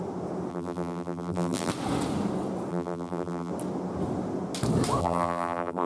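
Bamboo shinai clacking lightly against each other, then a sharp crack with a thump about five seconds in, the sound of a kendo strike landing, followed by a long shouted kiai. A referee's flag goes up right after, so the strike counts as a scoring point.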